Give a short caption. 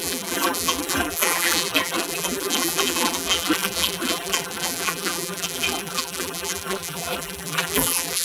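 Close-miked chewing and crunching of gingerbread, a string of small crisp crunches and mouth clicks, over a faint steady hum.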